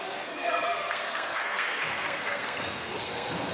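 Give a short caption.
Live sound of an indoor basketball game: the ball bouncing on the court amid the voices of players and spectators, echoing in a large gym.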